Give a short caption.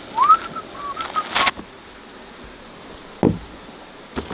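Knocks and crinkles of a freeze-dried meal pouch and gear being handled.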